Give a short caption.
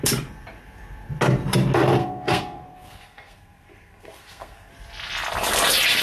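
Knocks and clicks of a hand floor tyre pump being worked, pressurising a fridge compressor that lies with its suction line facing down.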